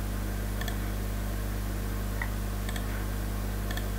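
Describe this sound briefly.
Computer mouse clicking now and then, a dozen or so separate clicks at uneven intervals, over a steady low electrical hum.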